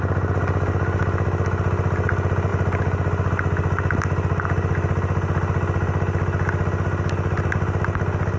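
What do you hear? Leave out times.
Small engine of a homemade tracked vehicle running steadily under load while it drags a plough through the soil. Scattered sharp clicks and clatter run through it, and it grows a little fainter as the vehicle moves away.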